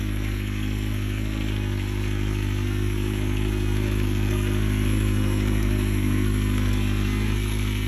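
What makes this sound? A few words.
motorcycle engine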